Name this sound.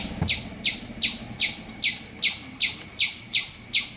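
animal chirps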